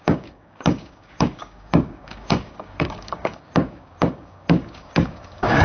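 Lump hammer striking a steel chisel to break out a cracked brick above a lintel: about a dozen sharp, evenly spaced blows, roughly two a second.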